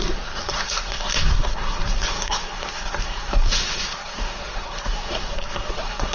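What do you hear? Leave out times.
Plastic shrink wrap being torn and peeled off a cardboard trading-card box: crinkling film with a scatter of sharp crackles and clicks as the wrap gives and the box is handled.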